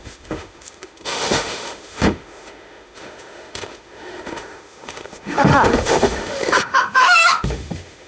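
A rooster crowing about five and a half seconds in, followed by clucking. Earlier there is a single sharp knock.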